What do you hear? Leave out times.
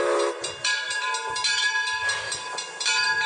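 Steam locomotive whistle blowing the grade-crossing signal, two long blasts, a short and a long, as the train approaches a crossing.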